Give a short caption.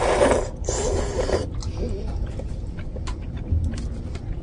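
Udon noodles slurped from a bowl.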